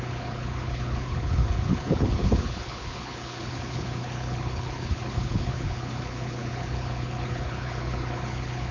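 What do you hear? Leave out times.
A steady low mechanical hum made of several fixed tones.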